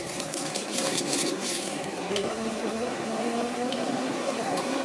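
Machinery of a vacuum-chamber tape-peeling rig running up, with several hum tones that slowly rise in pitch together. A patter of faint crackling clicks comes in the first two seconds.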